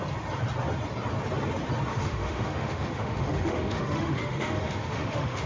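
Indian Railways freight train passing at speed, a string of open-top and flat wagons: a steady rumble of wheels on rail, with clicks as the wheels cross rail joints.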